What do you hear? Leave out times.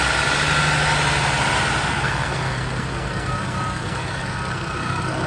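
Cars rolling slowly past one after another, engines running at low revs with a steady low note and tyre noise.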